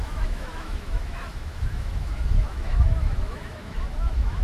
Ipanema, RJ. - Dois de Fevereiro
- Ipanema, Rio de Janeiro, Brazil, February 2013